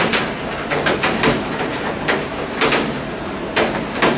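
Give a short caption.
An aerosol can of lubricant sprayed in short bursts onto an electric fan motor's bearing, with clicks from handling the motor.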